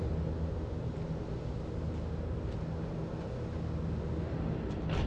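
Kove MX250 motocross bike's single-cylinder four-stroke engine idling steadily on its first run, left running to circulate oil. A short sharp knock about five seconds in.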